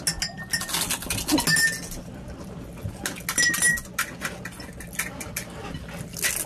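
Spoons clinking and scraping against glass sauce bowls and china plates, a scatter of sharp clicks with a few clinks ringing briefly, along with the crisp shells of fuchka (pani puri) cracking as they are broken open and filled.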